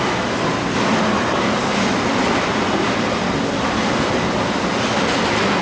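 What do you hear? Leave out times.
Steady machinery din of a car assembly plant floor, heard while riding a cart rolling along the aisle.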